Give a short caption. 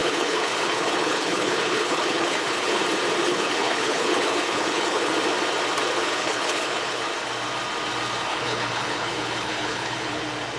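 Metal lathe running while a taper is turned on the workpiece: a steady motor and spindle hum with a few held whining tones.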